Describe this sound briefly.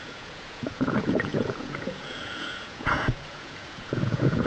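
Scuba regulator breathing heard underwater.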